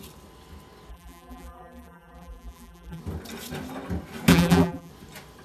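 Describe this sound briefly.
Brake drum and wheel hub being turned and scrubbed in a metal parts-washer tub: irregular clanks and knocks of metal parts against the tub.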